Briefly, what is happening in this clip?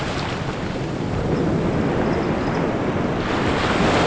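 Small ocean waves breaking in a gap between rocks and washing up over wet sand.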